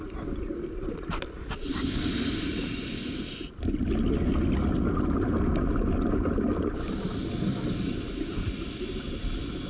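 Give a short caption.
A scuba diver breathing underwater through a regulator: a hiss on each inhale.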